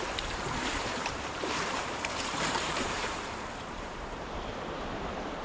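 Fast river water rushing over a shallow riffle around an inflatable kayak as a steady hiss, with low wind rumble on the microphone growing toward the end.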